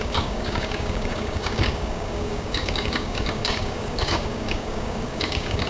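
Typing on a computer keyboard: irregular key clicks, some coming in quick short runs.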